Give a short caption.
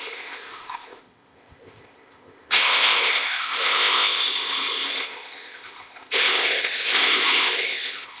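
Handheld electric stick blender with a whisk attachment beating eggs in a bowl. The motor runs in bursts.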